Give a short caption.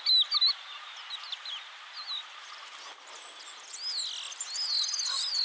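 Crested lark singing.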